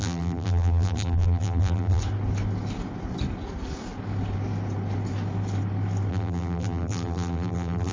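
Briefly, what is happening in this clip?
Eating by hand: fingers squishing and mixing rice with chicken curry.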